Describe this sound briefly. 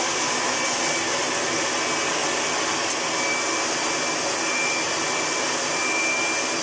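1980 Hoover Senior Ranger U4014 upright vacuum cleaner running steadily, drawing through its hose and floor tool.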